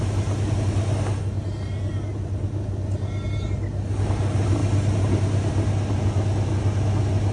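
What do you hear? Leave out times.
GE Profile top-load washing machine running a load of towels: a steady motor hum under the hiss and splash of water spraying into the tub.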